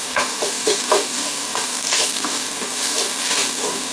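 Ground bratwurst frying in a heavy skillet, sizzling, while a wooden spatula scrapes and taps against the pan every half second or so as the meat is broken up. A faint steady hum runs underneath.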